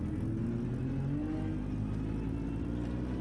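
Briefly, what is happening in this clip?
Engine running steadily.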